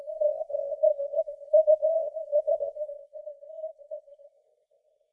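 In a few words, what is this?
Morse code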